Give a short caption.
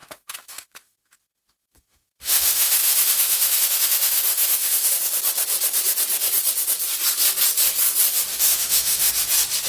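Sandpaper on a sanding block rubbed by hand over a painted interior wall: a few light scrapes.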